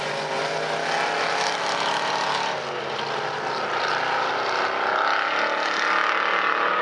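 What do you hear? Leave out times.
A pack of dirt-track modified race cars at full race speed, several engines revving together and wavering up and down in pitch as they lap the oval. The sound swells as the cars come through the near turn, eases.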